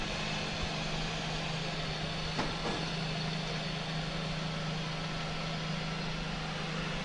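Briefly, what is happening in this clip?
Makita DRC300 robotic vacuum cleaner running: a steady motor hum with an even hiss of suction.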